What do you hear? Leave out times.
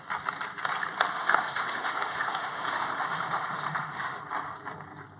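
Congregation applauding.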